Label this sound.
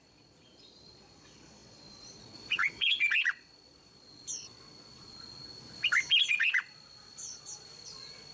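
bulbul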